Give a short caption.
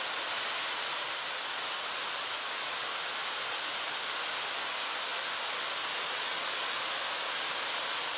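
A 3 m waterfall pouring steadily, a constant rush of falling water.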